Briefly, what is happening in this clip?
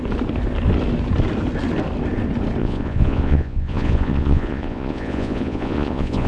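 Mountain bike riding fast down a dirt trail, heard from a GoPro on the rider: steady tyre and wind rumble with rattling knocks from the bike.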